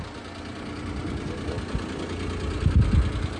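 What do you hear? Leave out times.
Daihatsu Hijet kei truck's small 660 cc three-cylinder engine idling steadily.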